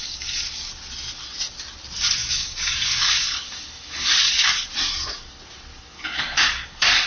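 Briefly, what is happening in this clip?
Crinkling and rustling of a plastic spice packet as ground black pepper is shaken out.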